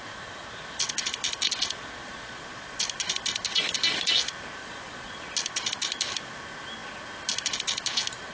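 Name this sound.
eyelash curler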